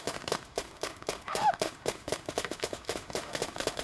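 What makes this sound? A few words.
paintball gun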